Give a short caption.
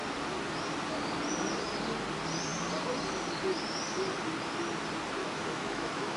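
Birds calling in the background: a string of faint, high, arching chirps with faint low notes beneath, over a steady hiss.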